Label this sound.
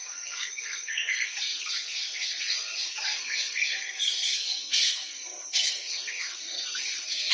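birds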